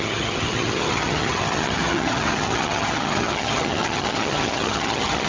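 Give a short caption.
Swollen river rushing over rapids beneath a footbridge: a steady rush of whitewater that slowly grows louder.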